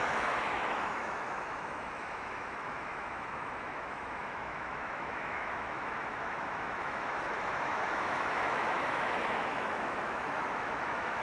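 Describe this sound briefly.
Steady road traffic: a continuous wash of car tyres and engines, swelling and easing as vehicles pass.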